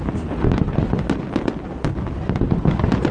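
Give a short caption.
Festival fireworks display.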